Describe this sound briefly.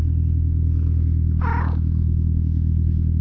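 Stray domestic cat meowing repeatedly.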